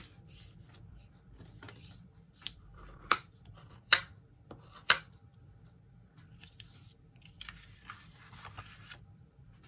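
A folded white cardstock card base being handled on a craft mat: four sharp paper snaps or taps between about two and a half and five seconds in, then soft rustling as the card is slid and opened out.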